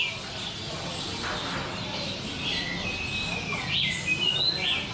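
Caged songbirds singing and chirping: short whistled phrases, one of them repeated about four seconds later.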